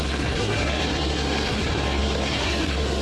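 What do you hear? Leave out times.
A small racing outrigger boat's engine running steadily at speed, loud and unbroken, with no change in pitch.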